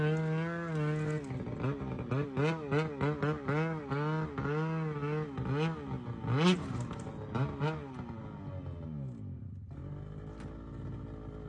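Snowmobile engine revved in quick throttle blips while the sled climbs its loading ramps onto a truck deck, the pitch rising and falling about twice a second. A sharp knock comes about six and a half seconds in, then the engine winds down and settles to a steady idle.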